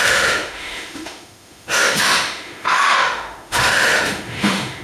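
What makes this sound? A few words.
breathing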